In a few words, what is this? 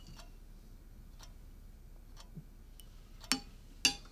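wall clock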